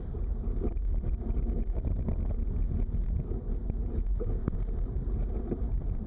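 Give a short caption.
Steady wind rumble buffeting the microphone, with water rushing and splashing along the hull of a Sunfish sailboat moving under sail in a stiff breeze.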